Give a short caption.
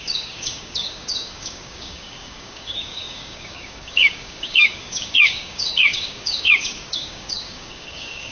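Small forest songbirds singing faintly.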